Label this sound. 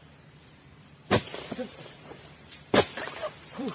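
knocks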